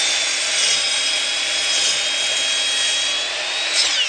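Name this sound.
power tool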